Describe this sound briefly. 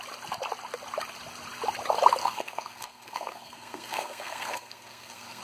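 Pond water splashing and sloshing around a hand net holding tilapia, as a hand and the netted fish move in it.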